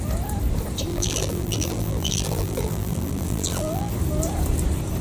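Baby macaques giving a few short rising coo calls, with dry grass and leaf litter crackling under their feet in between.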